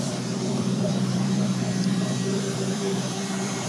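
Steady low machine hum with a faint hiss of room noise, holding even throughout with no distinct knocks or clatter.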